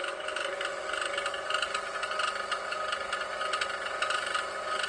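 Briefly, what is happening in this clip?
VEVOR electric wire stripping machine running with a steady whir as copper wire is fed through its blades, with scraping and scattered sharp clicks.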